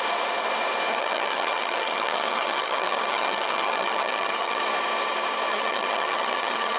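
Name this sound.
lathe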